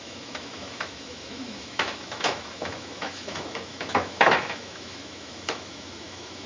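Small ceramic bowls and plates clinking and knocking as they are handled and set down on a counter and onto a serving tray, a scatter of sharp knocks, loudest about four seconds in, over a steady background hiss.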